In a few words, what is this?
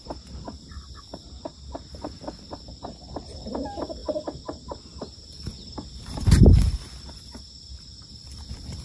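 chicken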